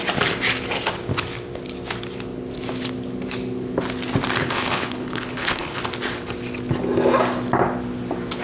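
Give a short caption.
Plastic-wrapped first-aid packets crinkling and rustling as they are handled on a table.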